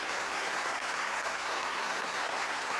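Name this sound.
applause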